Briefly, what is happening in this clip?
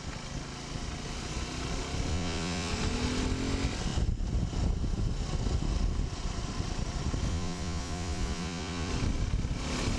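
Suzuki Gixxer 250's single-cylinder engine running under way.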